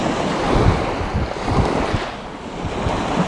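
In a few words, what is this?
waves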